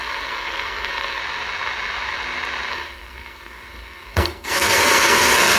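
Grundig Ocean Boy 210 radio giving off a steady static hiss that drops lower a little past two and a half seconds in. About four seconds in, a band-selector push button clicks sharply as the set is switched to FM. A louder, steady FM between-station hiss follows.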